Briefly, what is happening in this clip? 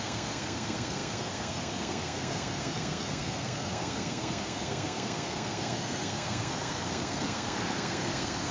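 Large tiered waterfall pouring into a pool.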